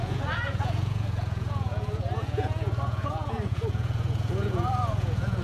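Motor scooter engine idling, a steady low rumble.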